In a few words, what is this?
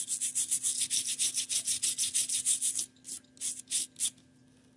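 scrubbing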